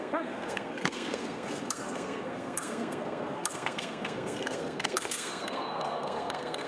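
Sabre fencing: scattered sharp metallic clicks and knocks of blades meeting and feet stamping on the metal piste, over steady background voices in a large hall.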